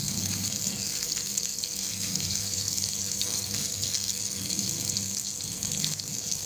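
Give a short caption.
Butter sizzling and bubbling as it melts in a hot non-stick frying pan.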